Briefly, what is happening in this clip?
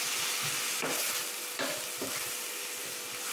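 Chopped onions and tomatoes sizzling in oil in a stainless steel frying pan while being sautéed, with a wooden spatula stirring and knocking against the pan several times.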